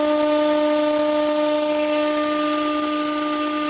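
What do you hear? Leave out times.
CNC machining centre's 9 kW spindle whining steadily as an end mill cuts a slot in 5 mm aluminium extrusion, with a hiss of cutting over the whine.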